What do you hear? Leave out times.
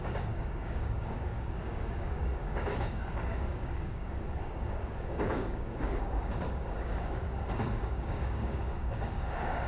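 Sanyo Electric Railway 6000 series electric train running, heard from the driver's cab: a steady low rumble with scattered sharp clacks of the wheels over the rails.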